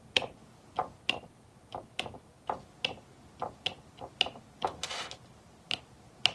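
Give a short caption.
Gel pen tip tapping down on thin black cardboard as white dots are dabbed one by one.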